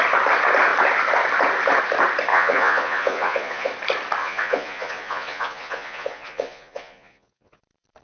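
Audience applauding, the clapping gradually thinning and fading over about seven seconds, then dropping to near silence with a few faint clicks.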